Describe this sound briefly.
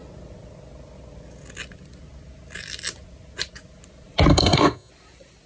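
Scissors cutting through a lock of hair.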